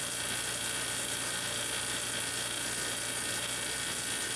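Steady electrical buzz and hiss from a high-voltage plasma discharge running through neon in a glass vacuum chamber.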